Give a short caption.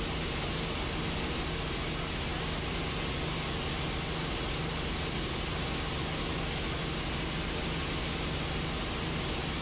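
Helicopter in flight: loud, steady engine and rotor noise with several fixed tones in it, unchanging throughout.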